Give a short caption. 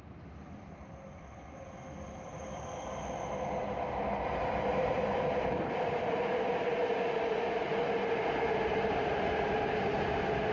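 W7 series Shinkansen train pulling in along the platform and slowing.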